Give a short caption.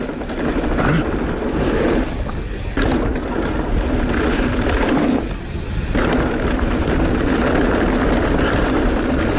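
Mountain bike ride on a dirt trail: wind buffeting the microphone over tyre noise, with the bike clattering and knocking over bumps.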